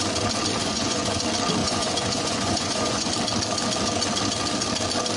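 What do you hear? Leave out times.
Commercial planetary mixer running steadily, its motor and gears humming as the wire whisk beats sponge cake batter in the steel bowl.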